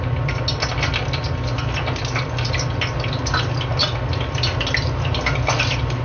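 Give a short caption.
Karaage chicken deep-frying in oil in an iron wok: a steady sizzle full of sharp crackles and pops as the oil bubbles around the pieces.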